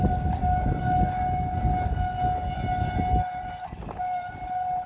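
A cable-hauled Great Orme Tramway tramcar passes, its steel wheels giving a steady high-pitched squeal on the rails that breaks briefly near the end. A low rumble lies under it and stops about three and a half seconds in.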